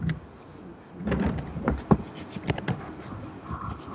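A laptop being picked up and moved, heard through a video call: a single click, then a run of knocks and clatters from handling it over a couple of seconds.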